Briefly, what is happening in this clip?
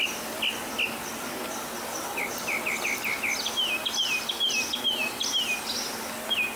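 Small birds chirping, many short, quick calls in rapid runs, over a steady low hum and background noise.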